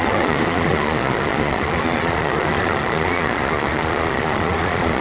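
Steady outdoor wash of wind on the microphone and surf, with no distinct scraping stand out.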